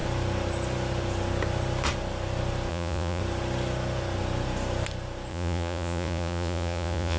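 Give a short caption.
An engine running steadily, a constant hum made of several low tones, with a few sharp clicks over it.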